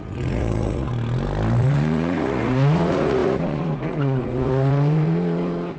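Volkswagen Golf GTI MK6's turbocharged four-cylinder engine through an XForce performance exhaust, accelerating hard. The revs climb, drop sharply at gear changes about half a second in and again near the middle, then hold steady and fade near the end as the car pulls away.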